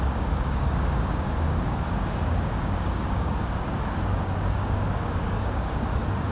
Banpo Jugong Apartment, Cricket, Street
반포주공1단지, 저녁, 풀벌레, 자동차